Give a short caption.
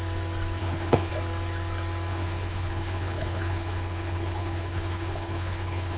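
Steady electrical hum.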